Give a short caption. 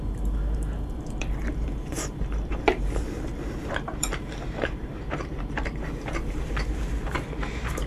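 Close-up chewing and mouth sounds of a person eating a mouthful of beef curry rice: scattered soft smacks and small clicks.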